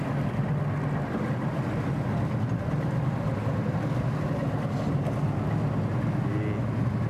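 Boat engine running steadily, a low even hum with some wind and water noise over it.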